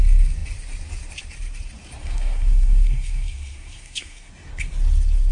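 Hands rolling a small ball of polymer clay between the palms: a soft, deep rumbling that swells three times, with a few faint ticks in between.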